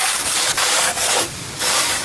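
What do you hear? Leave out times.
Cloth rubbed hard back and forth over the bare wood of an old hand-carved trough, in uneven strokes.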